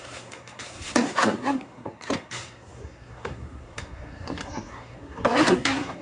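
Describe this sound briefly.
Irregular clicks and knocks of wires, connectors and a small equalizer circuit board being handled on a metal amplifier case, over a steady low hum.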